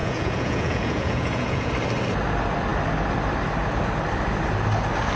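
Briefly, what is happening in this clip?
Steady rumble and road noise of motor traffic.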